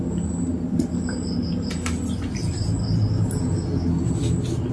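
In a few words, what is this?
glass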